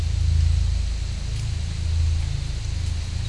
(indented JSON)
{
  "title": "Lower Alloways Creek, NJ, USA - tindall island",
  "date": "2009-05-19 02:00:00",
  "description": "Natural preserve road through forest and, eventually, marshland. Quiet roadside recording builds to an encounter.",
  "latitude": "39.40",
  "longitude": "-75.40",
  "altitude": "7",
  "timezone": "America/New_York"
}